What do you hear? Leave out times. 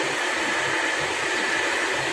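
Metal lathe running steadily while turning down the spray-welded coating on a hydraulic screw shaft.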